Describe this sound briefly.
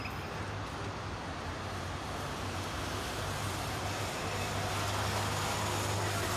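Outdoor city street noise: a steady hum of passing cars and buses.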